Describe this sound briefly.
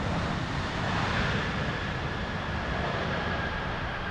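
Boeing 737-800's CFM56 jet engines on the landing roll-out: a rushing jet noise with a whine that slowly falls in pitch, fading as the airliner rolls away down the runway.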